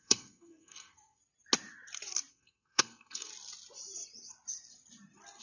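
A curved sickle-type blade chopping into palmyra palm fruits (nungu): three sharp strikes about a second and a half apart, with faint handling of the fruit between them.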